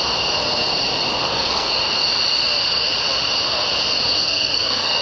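F-15 Eagle's twin Pratt & Whitney F100 turbofans running steadily on the ground: a loud, even rush with a high whine in two steady pitches.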